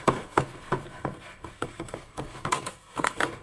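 Wire balloon whisk beating cake batter in a bowl, clicking against the bowl about three times a second, then stopping abruptly near the end.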